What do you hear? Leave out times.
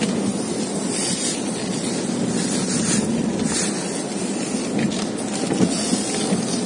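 Car driving slowly through deep snow, heard from inside: a steady rushing and hissing of the tyres pushing through the snow, with the engine running low beneath it.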